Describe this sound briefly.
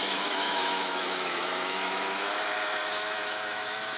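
Toyan FS-S100 four-stroke single-cylinder overhead-cam engine in an RC crawler running at high revs as the truck drives, its pitch wavering up and down with the throttle.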